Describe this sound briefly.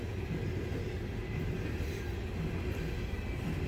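Norfolk Southern coal train's cars rolling past with a steady rumble of wheels on rail and clickety-clack over the joints.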